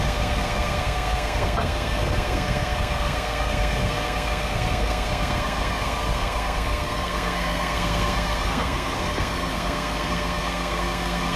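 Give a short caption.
PACCAR PX-8 8.3-litre diesel engine of a 2012 Peterbilt 337 idling steadily while it drives the hydraulic crane, which is unfolded and raised.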